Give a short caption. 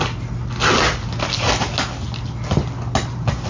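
Packing tape being cut with scissors and torn and peeled off a cardboard box: scratchy ripping, crackling and clicks.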